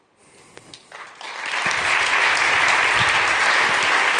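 Audience applauding: brief quiet, then clapping starts about a second in and swells to a steady level.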